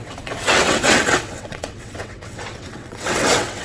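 Brown kraft paper wrapped around a potted plant being pulled open and torn, with two louder bursts of tearing and rustling, about a second in and again near the end.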